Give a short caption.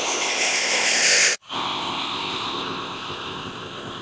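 Firework fountains (cone-shaped flower pots) mounted on a paper model aeroplane, hissing loudly and steadily as they spray sparks.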